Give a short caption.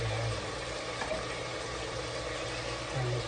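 Pork sautéing with garlic and onion in hot oil in a pot: a steady sizzling hiss.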